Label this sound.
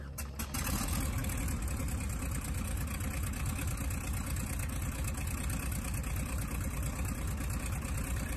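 aircraft engine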